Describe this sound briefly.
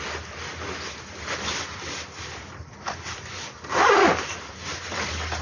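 Zipper of a padded puffer jacket being pulled.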